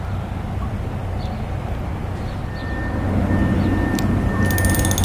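Steady low rumble of city traffic, growing louder about halfway through, with a thin steady high whine over it. A single click and a brief high buzzy chirp come near the end.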